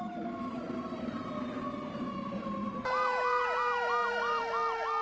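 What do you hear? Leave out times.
Fire engine sirens.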